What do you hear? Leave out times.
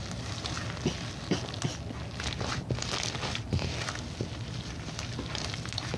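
Hand kneading and squeezing white slime, giving irregular sticky clicks, pops and crackles.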